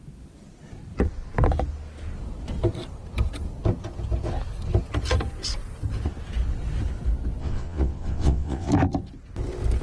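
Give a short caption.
Hands fumbling with a G.Skill memory stick and pressing it into a motherboard slot inside a desktop PC case: close rubbing and handling noise with scattered plastic clicks and knocks as the module is fitted and seated.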